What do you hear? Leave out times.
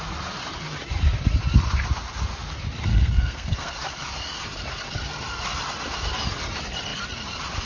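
Motor-on-axle RC rock crawler's Hobbywing Fusion Pro brushless motor whining as it crawls, the whine rising and falling with throttle. Occasional low thumps.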